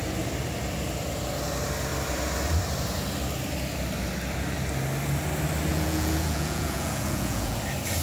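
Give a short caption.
School bus engines running as a line of buses drives past close by.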